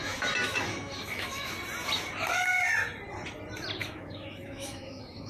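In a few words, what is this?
bird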